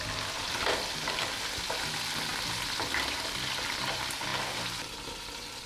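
Oil sizzling steadily in a frying pan on a gas stove under a perforated splatter screen, with garlic, parsley stems and chilli frying in it.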